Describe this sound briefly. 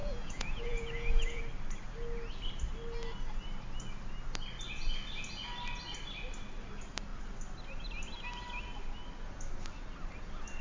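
Farm birds calling in the open.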